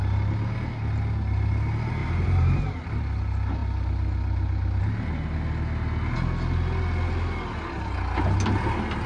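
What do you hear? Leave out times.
Diesel engine of a JCB 3DX backhoe loader at work.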